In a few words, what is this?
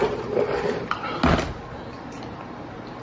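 snack container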